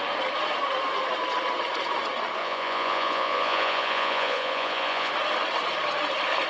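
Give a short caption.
Sand car engine running as the buggy drives over sand dunes, its pitch slowly rising and falling with the throttle.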